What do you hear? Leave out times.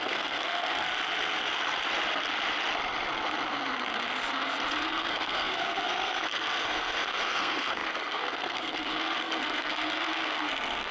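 Emax Interceptor RC car's electric motor and gears whining close-up while it drives across a tiled floor, the pitch rising and falling repeatedly with the throttle. Under it runs a steady rattling hiss from the tyres and chassis, with occasional sharp clicks.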